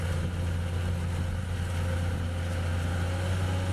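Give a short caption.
Hyundai 480LC-9S crawler excavator's diesel engine running steadily under load, with a steady whine over the low engine note.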